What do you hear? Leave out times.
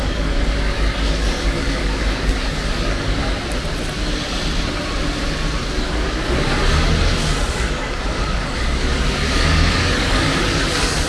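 Street traffic.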